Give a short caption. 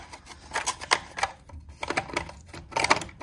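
Small brass fittings and caps clicking and rattling against each other and the plastic compartment walls as a hand sifts through a parts organizer, a quick irregular run of clicks.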